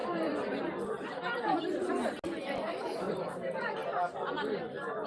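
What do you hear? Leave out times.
Indistinct chatter of many people talking at once, with no single voice clear.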